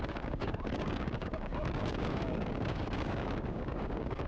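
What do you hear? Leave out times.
Steady rush of wind buffeting the microphone over the noise of a jet boat running at speed across a river, its engine and the water against the hull blending into one continuous roar-free din.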